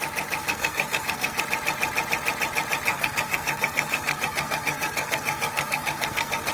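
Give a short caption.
Brother 10-needle embroidery machine stitching at speed, its needle bar hammering in a fast, even rhythm while it sews a patch border.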